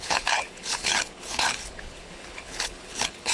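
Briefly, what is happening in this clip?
Chilli satay paste sizzling and crackling in hot oil in a frying pan with a dimpled surface, with a metal spoon scraping and clinking on the pan as it spreads the paste.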